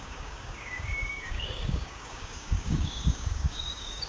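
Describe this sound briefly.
Low, irregular thumps of footsteps and handling of a phone held while walking outdoors.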